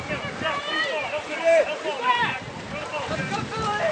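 Shouting voices from spectators and players at a water polo game, over wind noise on the microphone and splashing water.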